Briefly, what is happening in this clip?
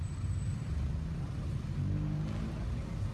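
Steady low rumble of vehicles running on the street, with no single event standing out.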